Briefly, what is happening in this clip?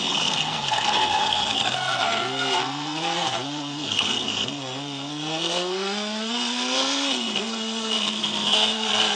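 Drift car's engine, heard from inside the cabin, revving up and down again and again as the car is thrown sideways, over a steady high tyre squeal.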